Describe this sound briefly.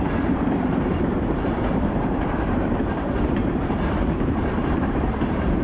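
Freight train of tank cars rolling past close by: a steady, loud rumble of steel wheels on the rails.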